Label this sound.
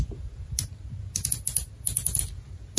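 ratchet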